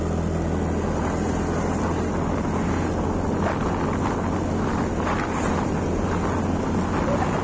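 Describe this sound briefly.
Wind rushing over the microphone and the running noise of a TVS Ntorq 125 scooter under way.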